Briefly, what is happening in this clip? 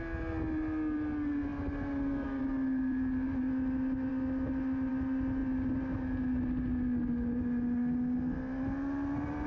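Sport motorcycle engine running at high revs at track speed, with heavy wind buffeting on the tail-mounted microphone.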